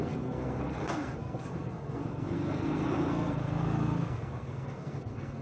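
Metal ladle clinking against the taho vendor's aluminium container, a sharp clink right at the start and another about a second in, over steady street traffic. A motor vehicle's engine hum swells and fades in the middle.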